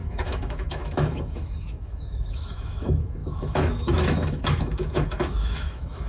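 Handling noise as a glue stick is worked over masking-taped knife handle scales on a steel workbench: scattered light clicks and knocks, the sharpest about four seconds in, over a low steady hum.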